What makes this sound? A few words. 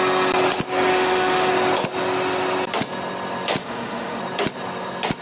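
power tool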